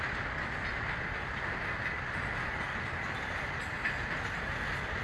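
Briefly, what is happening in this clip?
Container wagons of a goods train running past, a steady rolling rattle of wheels on the rails.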